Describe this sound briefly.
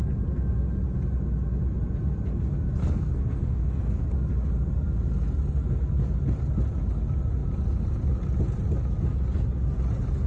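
Airliner cabin noise during the landing roll.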